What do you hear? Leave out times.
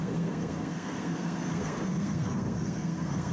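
Running noise of a tram heard from inside the car while it travels: a steady low rumble.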